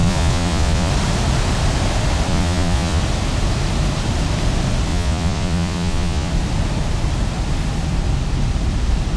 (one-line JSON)
{"title": "Tempelhofer Feld, Berlin - wind in birch trees", "date": "2019-08-17 15:50:00", "description": "place revisited (often here, if possible...) wind in the birches\n(Sony PCM D50, Primo EM172)", "latitude": "52.48", "longitude": "13.40", "altitude": "42", "timezone": "GMT+1"}